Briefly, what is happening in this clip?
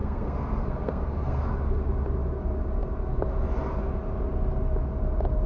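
Steady low rumble of a car driving, its engine and tyre noise heard from inside the cabin.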